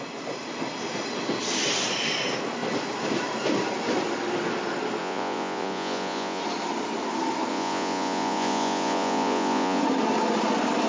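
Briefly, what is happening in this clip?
JR Kyushu 103 Series 1500-subseries electric train moving on the rails and getting steadily louder.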